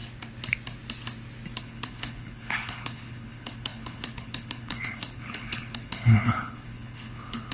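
Computer keyboard keys clicking in short irregular taps, typing, with a soft low bump about three-quarters of the way through.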